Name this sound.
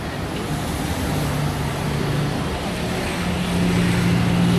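vehicle engine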